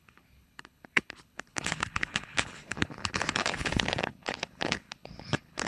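Crackling, rustling handling noise of a cat's fur and face rubbing against the phone's microphone as it nuzzles the camera. The noise is densest from about two to four seconds in, then thins to scattered clicks.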